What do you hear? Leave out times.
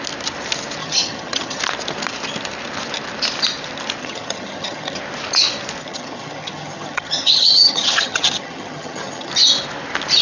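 Peach-faced lovebird cutting and tearing paper with its beak: irregular crisp rustles and rips of paper, mixed with sharp small clicks and now and then a short high chirp.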